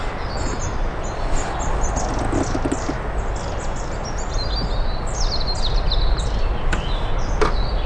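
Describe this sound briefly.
Small birds chirping and twittering over a steady outdoor noise bed.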